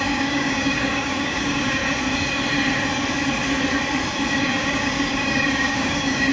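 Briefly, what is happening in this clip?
Coal train of QR National hopper wagons rolling past: a steady rumble of steel wheels on the rails, with a steady whine at several pitches held over it throughout.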